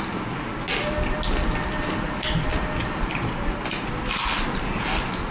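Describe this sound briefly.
Close-up eating sounds: quiet chewing, biting and lip smacks, with small crunches and the squish of fingers mixing rice and curry on plates, as scattered soft clicks throughout.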